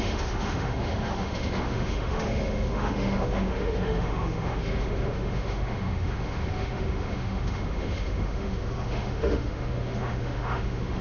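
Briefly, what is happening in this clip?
Interior sound of a Singapore MRT train slowing along a station platform.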